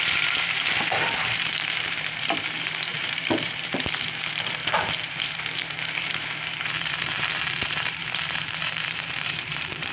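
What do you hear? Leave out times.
Small red and green chillies and shallots sizzling in hot oil in a frying pan, a steady hiss with many small pops and ticks, and a spatula stirring them now and then. They are being fried until they wilt.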